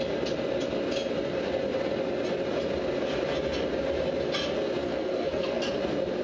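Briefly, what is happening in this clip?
Benchtop power hammer running with its electric motor and belt drive going, a steady mechanical hum with a constant tone and no distinct hammer blows. A few faint ticks come through.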